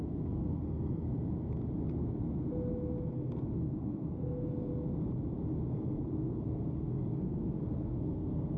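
Steady cabin drone of a Boeing 737-800 in flight, its CFM56-7B turbofans and the rushing airflow heard from inside the cabin by the wing. Two brief steady beeps sound about two and a half and four and a half seconds in.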